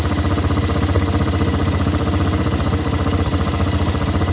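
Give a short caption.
ATV engine running steadily at an even speed, with no revving.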